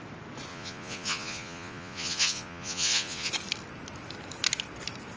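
Crinkling, crackling handling noises in short irregular bursts, starting about a second in, over a faint steady hiss.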